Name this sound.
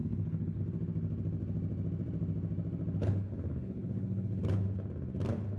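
motorcycle engine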